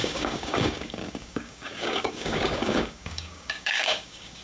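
Pocket knife cutting and scraping through the tape on a cardboard shipping box, with scratchy tearing sounds. About three and a half seconds in comes a sharper, louder snap.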